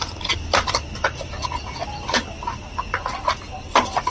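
Light clicks and taps of a cardboard smartwatch box and its paper insert being handled and fitted back together. A few sharp clicks come at irregular intervals.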